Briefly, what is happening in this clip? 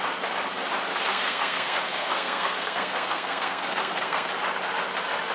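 Old wooden threshing machine running under load: a steady mechanical hum with a fast, even rattle while grain is threshed out.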